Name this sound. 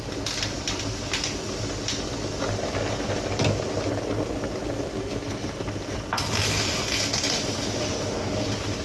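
pan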